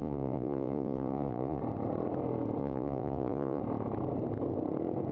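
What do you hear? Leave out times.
Engine of a 1969-or-older dirt-track motorcycle running, heard up close from the rider's own bike.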